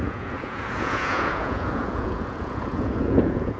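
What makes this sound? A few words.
wind noise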